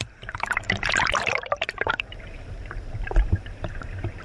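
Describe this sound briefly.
An action camera is handled and plunged into the water.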